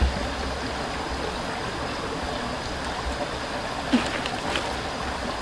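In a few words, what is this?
stream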